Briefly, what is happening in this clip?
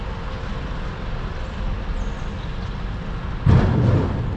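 Outdoor ambience.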